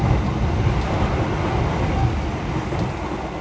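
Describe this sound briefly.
Running noise of the Argo Cheribon passenger train heard inside its carriage: a steady rumble of wheels and bogies on the rails.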